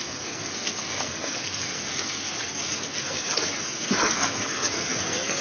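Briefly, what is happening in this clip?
Spring water pouring steadily from a pipe, splashing over a person's head and body and onto wet rocks below.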